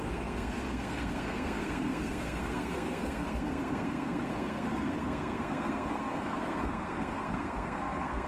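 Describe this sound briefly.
Polregio electric multiple unit running through the station, a steady rumble of wheels on rail and running gear.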